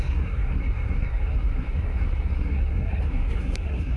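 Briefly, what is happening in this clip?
Steady low rumble and faint hum of a large container ship's engines and machinery under way close by, mixed with wind buffeting the microphone. A few faint clicks are heard.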